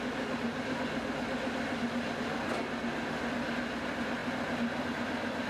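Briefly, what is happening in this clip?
Small diesel shunting locomotive's engine running steadily: a low drone with a fast, even pulse.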